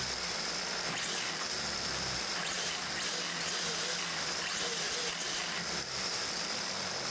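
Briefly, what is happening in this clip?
Tamiya TT-01 RC car's electric motor and shaft-driven four-wheel-drive drivetrain running at speed with the wheels spinning in the air, a steady, high whirring.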